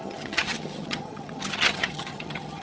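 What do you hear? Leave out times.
Crisp rustling and crackling of paper in several short bursts as a letter is drawn out of its envelope and unfolded.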